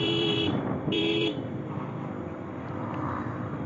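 A vehicle horn honks twice in quick succession, the first blast about half a second long and the second a little shorter, over steady traffic noise.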